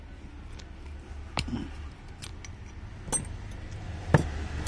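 Metal screwdriver bits clicking against each other and against the screwdriver's hex bit holder as they are handled and taken out: a handful of sharp clicks, the loudest a little over four seconds in, over a low steady hum.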